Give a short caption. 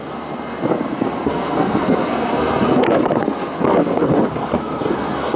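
Marcep tracked low-bed trailer and its tracked tractor moving over packed snow, with wind buffeting the microphone in gusts.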